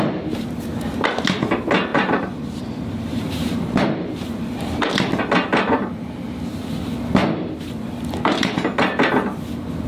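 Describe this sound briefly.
Chiropractic drop table's drop section giving way under quick hand thrusts on the mid-back.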